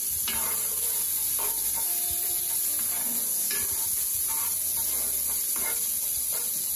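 Diced onion, sweet pepper and garlic sizzling in butter in a cast-iron skillet, with a wooden spoon stirring and scraping through them several times.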